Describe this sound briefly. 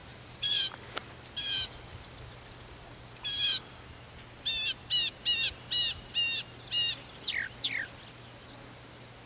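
Northern mockingbird singing.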